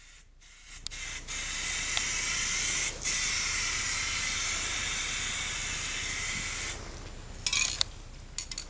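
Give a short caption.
Aerosol spray paint can, fitted with a clip-on trigger handle, spraying with a steady hiss.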